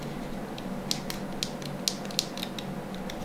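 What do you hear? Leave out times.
Small plastic and metal parts of a Nokia N93 being handled and fitted together: a string of light, irregular clicks and faint scrapes as the swivel camera-hinge barrel is set into the phone's upper housing.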